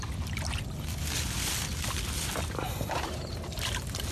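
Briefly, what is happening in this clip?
Shallow muddy water sloshing with scattered light splashes and rustling of waterside plants, over a low steady rumble.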